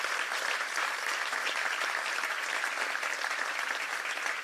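Audience applauding, a dense patter of many hand claps that slowly thins out near the end.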